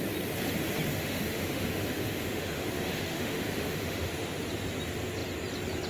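Steady low rumble of wind on the microphone, with a few faint, brief bird chirps.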